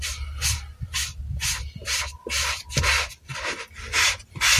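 Foam applicator pad rubbed back and forth over a leather car seat, spreading leather conditioner, in quick strokes of hiss about two a second.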